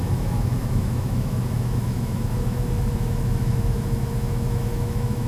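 A car driving along a road, heard from inside the cabin: a steady low engine and road rumble. A faint steady whine joins it for a few seconds in the middle.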